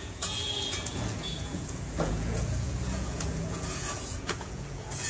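Steel spatula scraping and clinking on a large flat iron griddle (tawa) as a fried egg dish is scooped up, a few sharp strokes over a steady low rumble.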